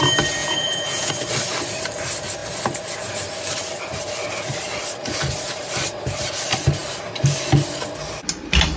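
Cloth rubbing over the polished wooden case of a 1945 Mauthe mantel clock as it is wiped down. A few light knocks come in the second half, with the loudest one near the end.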